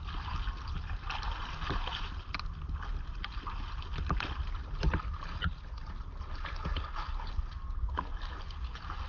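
Water lapping around a small boat under a low rumble of wind on the microphone. About six sharp clicks or knocks break through it, the loudest about five and a half seconds in.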